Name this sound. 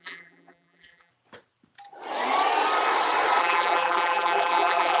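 hair dryer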